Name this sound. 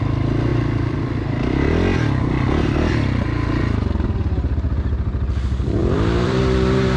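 ATV engine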